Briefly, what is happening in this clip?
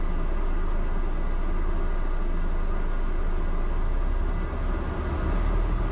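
Double-decker bus's engine and running gear heard from inside the upper deck.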